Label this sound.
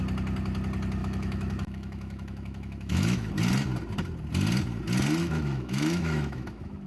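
truck engine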